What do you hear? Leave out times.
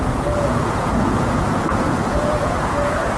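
Steady low outdoor background rumble.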